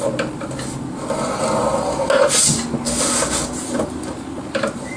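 Scoring stylus scraping along the grooves of a plastic scoring board as a sheet of paper is scored and slid about on it, with small clicks and one sharp tap a little over two seconds in.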